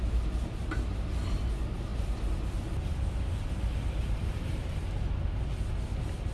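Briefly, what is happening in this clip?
Cleaver blade scraping and knocking on a thick wooden chopping block as marinated goose is cut, over a steady low rumble.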